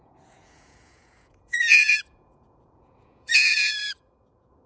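Mink in a live trap giving two loud, high-pitched calls, each about half a second long, the second following about a second and a half after the first.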